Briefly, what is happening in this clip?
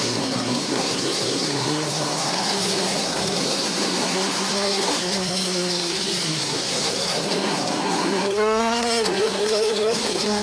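Formula Student race car engine heard onboard while lapping, its revs rising and falling over and over as it accelerates and slows.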